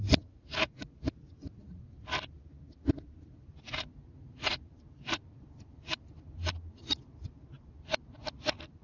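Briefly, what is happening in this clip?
Lego bricks clicking and tapping under the fingers as pieces of a small brick-built car are pressed and pulled.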